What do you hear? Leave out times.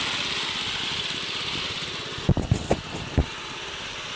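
Small engine of a riding lawn mower running steadily as it drives over rough, bumpy ground, with sharp knocks scattered throughout.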